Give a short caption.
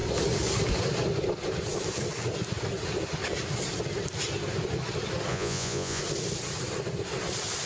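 Strong wind buffeting the microphone over rushing water and spray from the Hydroptère, a hydrofoil sailing trimaran, at speed on rough sea.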